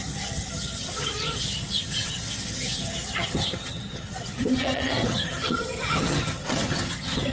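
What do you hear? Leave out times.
Goats bleating in a few short calls, with some sharp knocks in between.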